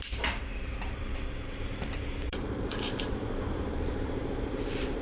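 Gas stove burner being lit: the spark igniter clicks a couple more times as the burner catches, then the flame gives a steady low rush. A few light clicks come near the middle and near the end.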